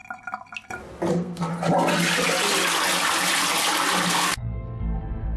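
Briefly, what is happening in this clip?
A western toilet flushing after the cistern's push button is pressed.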